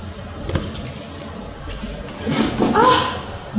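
A brief human voice sound, short and wordless, about two and a half seconds in. Before it there are a sharp knock a little under half a second in and faint handling and shuffling noise, as if someone is moving things on a desk.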